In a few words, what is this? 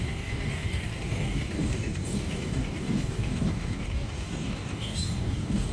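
train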